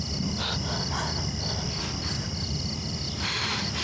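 Crickets chirping in an even, pulsing rhythm against quiet background hum, with a soft breath-like rush of noise about three and a half seconds in.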